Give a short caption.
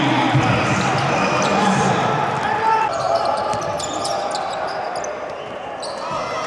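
Basketball arena game sound: a ball bouncing on the hardwood under a noisy crowd in a large hall.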